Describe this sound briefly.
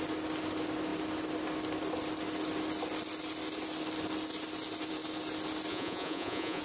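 King oyster mushroom slices sizzling in butter in a frying pan as they sear: an even hiss, with a steady hum underneath and a few faint clicks.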